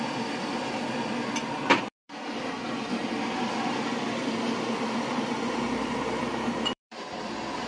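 Steady hissing background noise in a small tea stall, with one sharp clink of glass tumblers about one and a half seconds in and a few lighter clinks near the end.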